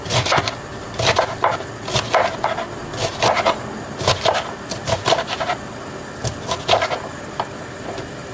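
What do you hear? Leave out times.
Kitchen knife slicing fresh broad bean pods into thin rounds on a bamboo cutting board: quick runs of crisp cuts, each stroke clicking against the board, with short pauses between runs.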